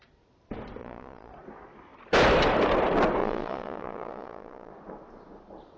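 Two artillery blasts during shelling: one under a second in, then a much louder one about a second and a half later, each trailing off in a long rumble lasting a few seconds.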